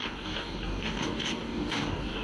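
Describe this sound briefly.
Hyundai 140 crawler excavator's diesel engine running steadily under hydraulic load while digging mud, with a few sharp knocks.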